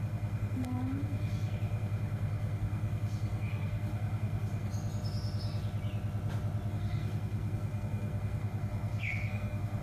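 Long-haired domestic cat purring close up: a steady, low, rapidly pulsing purr with no break.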